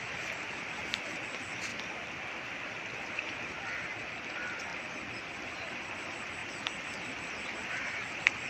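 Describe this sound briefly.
Steady rushing hiss of floodwater flowing across flooded fields, with a few short sharp clicks.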